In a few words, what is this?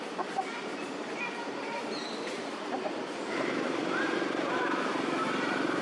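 ambience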